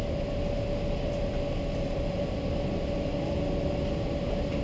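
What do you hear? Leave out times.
Boeing 787-8 airliner cabin noise heard inside the cabin at a window seat beside the engine: a steady rumble of jet engine and airflow on descent.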